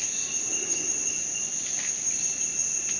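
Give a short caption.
Steady high-pitched drone of a rainforest insect chorus.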